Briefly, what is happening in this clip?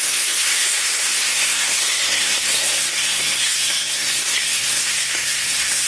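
Brown trout fillet laid skin-down into hot butter in a small frying pan on a propane camp stove.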